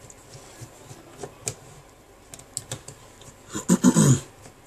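Light plastic clicks and taps from a smartphone's open plastic housing and frame being handled and pressed by hands. About four seconds in there is a louder, rough burst lasting about half a second.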